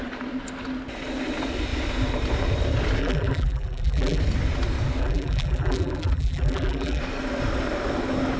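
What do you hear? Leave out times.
Wind rushing over the camera microphone and knobby tyres rolling fast over dirt trail on a Trek Slash full-suspension mountain bike descent, with scattered knocks and rattles from the bike; the rush dips briefly a few times.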